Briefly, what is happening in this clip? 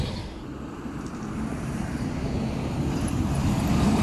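Heavy diesel dump trucks hauling snow driving past one after another in city traffic, their engine rumble and tyre noise swelling as each one goes by, loudest several times.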